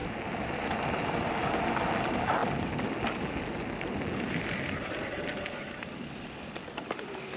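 Husqvarna Hard Cross HC7 e-mountain bike rolling downhill: a steady rush of wind and tyre noise over dirt, easing off near the end.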